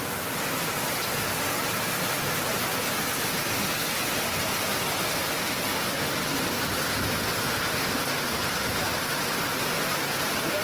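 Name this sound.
rain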